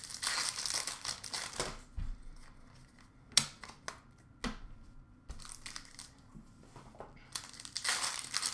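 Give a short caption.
Hockey trading-card packs being handled.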